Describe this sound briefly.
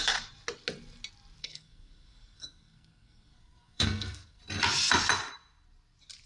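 Slotted metal spatula scraping and clinking against a metal cooking pot as spaghetti is served out, in three clattering bursts.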